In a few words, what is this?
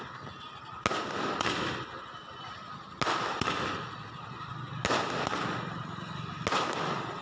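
firecracker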